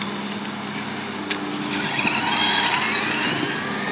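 Electric motor of a small radio-controlled off-road truck whining, its pitch rising and falling as the truck speeds up and slows, with a few small clicks.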